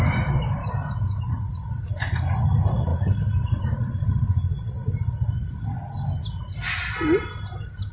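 Baby chicks peeping over and over in short, high, falling chirps. A low rumble runs underneath, louder at first, and there is a brief rustling noise about six and a half seconds in.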